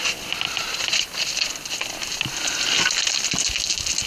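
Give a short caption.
Boots and gloved hands scrabbling over loose scree and broken rock during a downclimb: an irregular run of small crunches, clicks and scrapes.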